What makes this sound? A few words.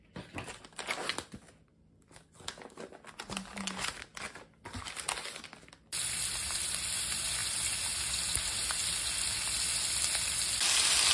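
frying food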